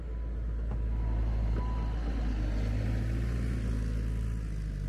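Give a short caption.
Compact wheel loader's diesel engine running as it clears snow with a front plough blade.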